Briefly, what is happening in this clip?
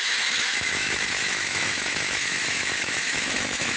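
Abrasive cut-off disc driven by a small 2,800 RPM corded drill, grinding through an iron rod.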